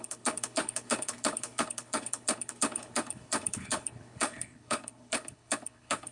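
Rapid, evenly spaced mechanical clicking, about five clicks a second, keeping a steady rhythm.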